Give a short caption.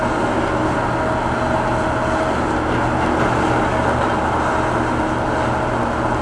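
John Deere backhoe loader's diesel engine running steadily.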